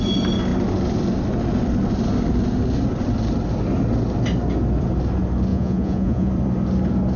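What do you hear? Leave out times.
Regional train running along the track, heard from just behind the driver's cab: a steady rumble with a constant low engine drone.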